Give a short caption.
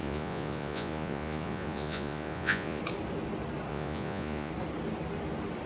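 Eating by hand: fingers gathering rice on a metal plate, with chewing, giving scattered sharp clicks and small scrapes over a steady low hum.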